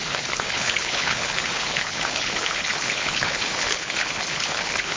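Hot oil sizzling and crackling around a whole chicken deep-frying in a cast-iron skillet, a steady hiss full of small pops.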